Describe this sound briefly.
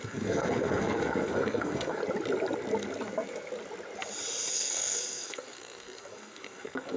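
Scuba breathing heard underwater through a diver's regulator: short hissing inhalations through the demand valve alternating with longer, lower bursts of exhaled bubbles, several slow breaths with quiet gaps between them.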